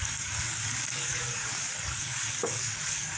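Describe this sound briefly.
Hot oil sizzling in an aluminium pan as a tadka of sliced onions, dried red chillies, bay leaf and cumin fries.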